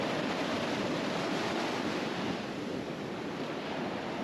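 Small waves breaking and foam washing over the sand at the water's edge: a steady rush that eases a little midway.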